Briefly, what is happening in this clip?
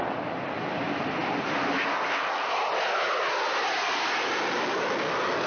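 Jet engine of an F-35 fighter flying low past.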